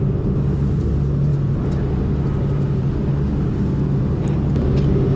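Boat engine running at a steady pace underway, a constant low drone.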